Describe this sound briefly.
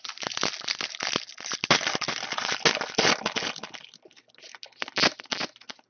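Foil wrapper of a Panini Momentum football card pack crinkling as it is torn open and handled, with quick clicks of trading cards being flicked and shuffled.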